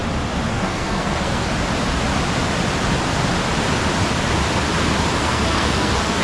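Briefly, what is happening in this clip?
A waterfall's steady rush of falling water, growing slightly louder.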